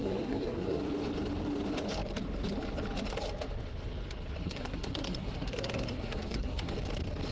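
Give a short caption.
A bicycle rolling over pavement, heard through a camera mounted on its front suspension fork: a loud, steady rumble of wind and road vibration, with frequent clicks and knocks as the wheel goes over bumps and cracks.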